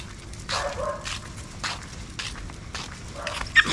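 A dog barks twice: a short call about a second in and a sharper, louder one near the end, over footsteps on pavement.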